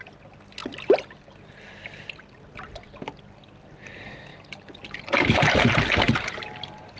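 Water splashing and sloshing in a shallow plastic tub as a koi is held and turned over by hand. A sharp splash comes about a second in, and a longer stretch of loud splashing about five and a half seconds in.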